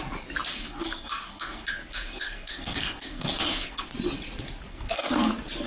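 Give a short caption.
Steel spoons clinking and scraping against steel plates and a steel bowl in many quick, irregular clicks as pani puri shells are filled with spiced water and eaten.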